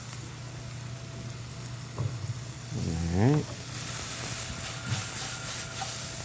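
Celery and onions sautéing in a frying pan, a steady sizzle that gets louder about four seconds in. Early on, a spatula stirs ingredients in a stainless steel mixing bowl.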